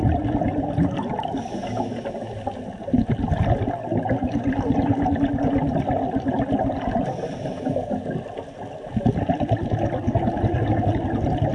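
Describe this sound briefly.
Scuba divers breathing through regulators underwater: long stretches of bubbling exhaust broken by short hissing inhales, about five breaths at an even pace.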